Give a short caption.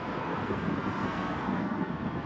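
A car passing by.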